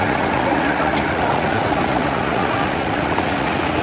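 Steady drone of a sightseeing boat's engine, heard from on board while the boat is under way.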